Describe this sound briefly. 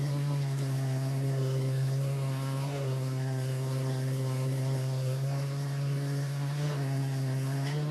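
Hitachi Zaxis 200-5G excavator's diesel engine running steadily under load.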